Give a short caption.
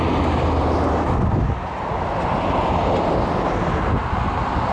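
Road traffic at a city intersection: cars drive past with steady tyre noise and engine hum, the hum swelling and fading as vehicles come and go.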